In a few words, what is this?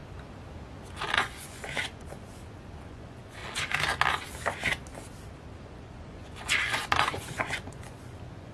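book pages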